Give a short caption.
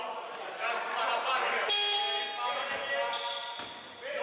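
Basketball bouncing on a hardwood court as it is dribbled, echoing in a large hall, with voices calling out throughout.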